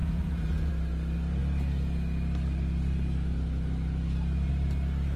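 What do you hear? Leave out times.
Can-Am Defender side-by-side's engine running under steady throttle as the vehicle wades through deep trail water.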